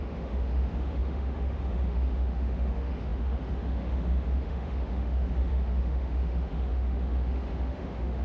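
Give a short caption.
Steady rushing wind buffeting the microphone aboard a moving tour boat, with a low engine drone beneath.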